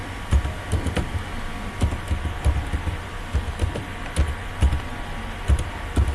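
Computer keyboard being typed at an uneven pace: about a dozen separate keystrokes, each a sharp click with a low thump, over a steady background hum.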